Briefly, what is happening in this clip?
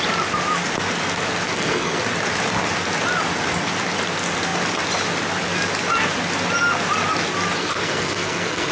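Light rain falling on standing water and broad banana leaves: a steady hiss with scattered sharp drips and taps.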